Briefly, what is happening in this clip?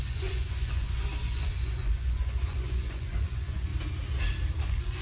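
Freight train's hopper cars rolling slowly past, steel wheels squealing on the rails over a low rumble.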